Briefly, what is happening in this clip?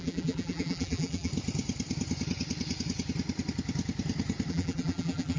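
1987 Yamaha Virago's air-cooled V-twin running steadily through MAC aftermarket exhaust pipes, a fast, even train of exhaust pulses.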